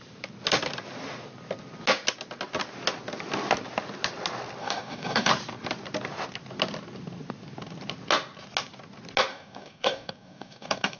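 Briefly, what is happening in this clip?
Plastic screen bezel of an HP Pavilion g6 laptop being pried off the lid by hand: a long run of sharp, irregular clicks and snaps as its clips pop free, with faint plastic creaking and crackling between them.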